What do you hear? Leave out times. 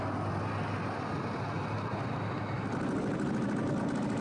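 Steady street ambience of road traffic.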